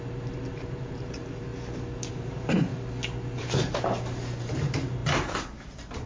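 A steady low hum runs under a few separate knocks and clatters of fork, plate and chair as someone eats and then gets up from a table. The loudest clack comes about five seconds in, and the hum stops soon after.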